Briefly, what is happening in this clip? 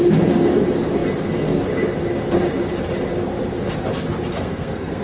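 MI2N double-deck RER electric train running at speed, heard from inside the driver's cab: a steady rumble of wheels on rail, with a few sharp clicks as it passes over rail joints.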